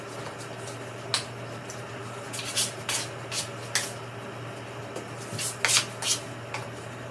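Soft rustles and light taps of hands working sourdough dough and a floured, towel-lined bowl. They come as a few short scattered sounds, the loudest about six seconds in, over a steady low hum.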